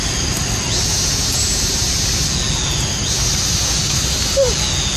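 Outdoor forest ambience: a steady low rumble under a thin, high, steady insect drone, with one short rising-and-falling squeak about four seconds in.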